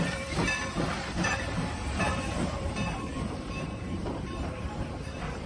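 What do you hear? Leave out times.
Steam passenger train arriving at a station.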